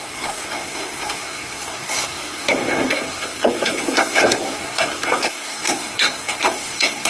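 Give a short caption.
Hand tools and small metal parts on a diesel engine clicking, tapping and clinking now and then as fittings are worked by hand.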